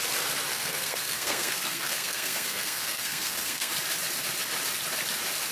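A small, partly frozen waterfall, water falling and splashing steadily beneath its icicles.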